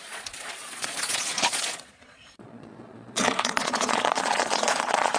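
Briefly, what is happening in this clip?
A car tyre rolling over and crushing crunchy and soft things (a sealed snack bag, lettuce leaves, dry pasta) in a string of separate crunching and crackling bursts, about ten in all, each cut off sharply.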